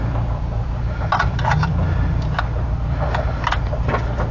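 A few short sharp clicks and light rattles from a hand handling hoses and parts under a truck's hood, over a steady low rumble.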